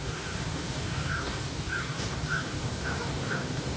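A bird calling in a quick run of short, identical chirps, about one every half second, over a low steady rumble.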